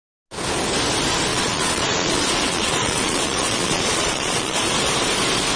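Steady rush of the swollen Algar river pouring over rocks and small falls, loud and even throughout. It starts abruptly just under half a second in and cuts off suddenly near the end.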